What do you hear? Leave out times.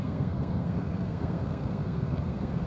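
Steady low engine drone, a motor running without change.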